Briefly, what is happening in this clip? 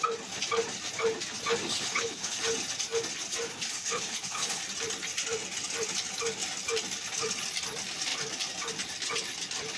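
Old black diesel engine running under load on a belt drive to a wood-cutting machine.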